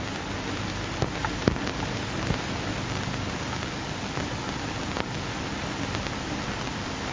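Steady hiss with a few scattered clicks and crackles: the surface noise of an old 1930s optical film soundtrack, with no other sound above it.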